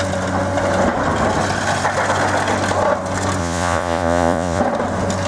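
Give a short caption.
Demolition shears on a CAT 385C high-reach excavator crushing reinforced concrete, with crackling and crunching as chunks break away and fall, over the steady hum of the excavator's diesel engine and a constant higher whine.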